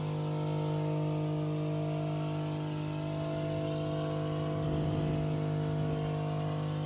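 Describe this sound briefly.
First-generation Chevrolet Equinox V6 engine held at wide-open throttle by a pole jammed on the pedal, running at steady high revs. It is being run flat out deliberately to blow it up.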